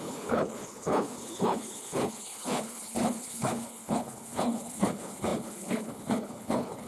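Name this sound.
steam locomotive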